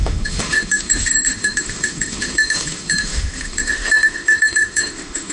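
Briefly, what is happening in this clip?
Goats grazing right at the microphone: quick clicks of grass being torn and chewed, with a small bell jingling almost without pause.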